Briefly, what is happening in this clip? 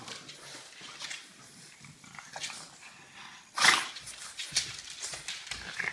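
Two French bulldogs licking and mouthing at each other's faces: a run of short, irregular snuffling and licking noises.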